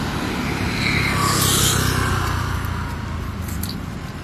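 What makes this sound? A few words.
traffic and fish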